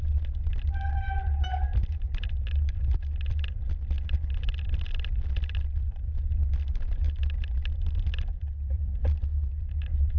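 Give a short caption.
Mountain bike riding over a packed-snow trail, heard through a bike-mounted camera: a loud steady low rumble of wind and vibration on the mount, with frequent clicks and rattles as the bike jolts over bumps.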